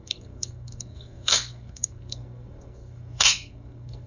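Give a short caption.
Out-the-front automatic knife snapping its blade out and back.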